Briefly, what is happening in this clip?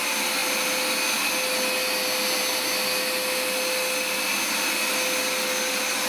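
Hoover SmartWash upright carpet washer running steadily, its motor giving a constant whine over the rush of suction.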